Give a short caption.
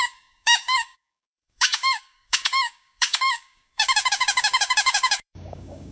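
High, clean squeaks that arch up and down in pitch, timed to a finger pressing a piglet's snout. They come in six pairs.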